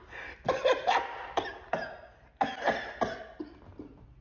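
Coughing in two short bouts of sharp bursts, the first about a second in and the second near three seconds in.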